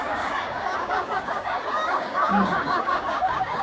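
Laughter from several voices, dense and continuous.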